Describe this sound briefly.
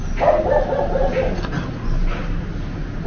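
Indian Spitz puppies crying out.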